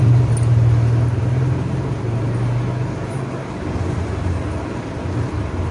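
A low, steady motor hum that weakens and drops slightly in pitch about three seconds in, fading gradually.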